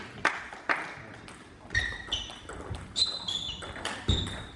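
Table tennis ball bounced on the table before a serve, clicking about twice a second, then a rally with sharp bat and ball clicks and short squeaks of shoes on the sports-hall floor. A heavy thump near the end is the loudest sound.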